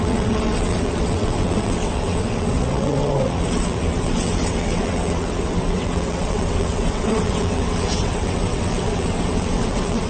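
Steady buzzing of insects, with one buzz rising and falling in pitch about three seconds in.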